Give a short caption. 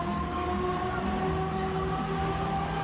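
Break Dancer fairground ride running at speed: its drive gives a steady motor whine whose pitch climbs slowly as the ride speeds up.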